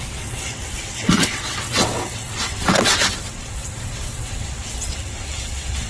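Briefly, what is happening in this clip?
Steady low outdoor rumble with about five sharp knocks at irregular intervals.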